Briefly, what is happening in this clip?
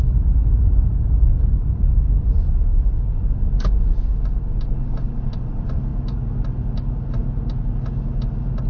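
Car heard from inside the cabin.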